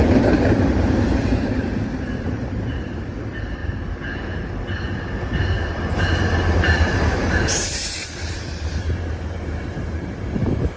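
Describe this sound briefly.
Long double-stack container freight train rolling past at speed, a steady rumble with the clickety-clack of wheels over the rail and some wheel squeal.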